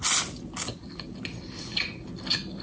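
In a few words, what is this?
slurping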